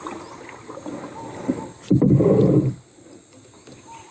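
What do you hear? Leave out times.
Water lapping and sloshing against a small outrigger boat, with irregular knocks and handling sounds on the boat.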